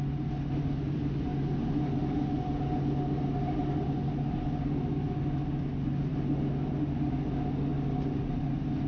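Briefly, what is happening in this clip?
A diesel multiple-unit train running at speed, heard from inside the carriage: a steady engine drone with rumble from the wheels and track.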